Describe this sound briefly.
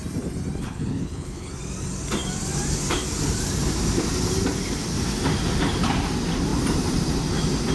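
An R62A subway train on an elevated line rolls in with a steady rumble and its wheels clacking over rail joints.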